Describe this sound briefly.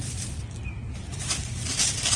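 Basenji puppy digging in pine straw, her paws scratching and rustling through loose pine needles on a plastic-wrapped bale in a run of quick strokes.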